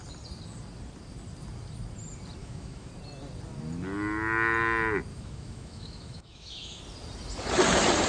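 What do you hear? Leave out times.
Domestic cattle mooing.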